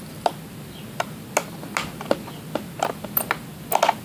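Small Phillips screwdriver clicking as it works the screws inside a 2007 white MacBook's case: a run of about ten sharp, irregular ticks, the loudest near the end.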